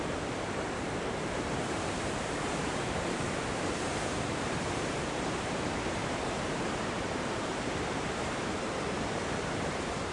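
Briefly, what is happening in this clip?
Heavy Pacific surf breaking over rocks: a steady rush of white water and foam washing around them, with no single crash standing out.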